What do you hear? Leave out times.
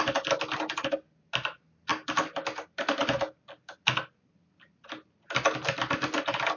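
Typing on a computer keyboard.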